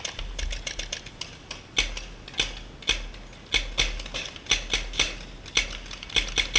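Paintball markers firing on the field: sharp pops, sometimes single and sometimes in quick strings of three to five, from several players shooting.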